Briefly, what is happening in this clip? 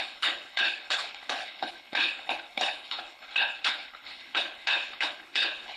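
A spatula scraping and clicking against a stainless steel kadai as it stirs coriander seeds and dried red chillies roasting in a little oil.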